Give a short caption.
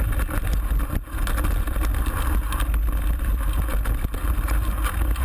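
Wind buffeting the microphone of a handlebar-mounted camera on a mountain bike descending a dirt singletrack, with scattered rattles and knocks from the bike over bumps in the trail.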